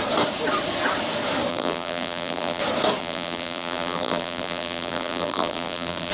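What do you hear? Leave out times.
Rice vermicelli stir-frying in a wok over a gas burner.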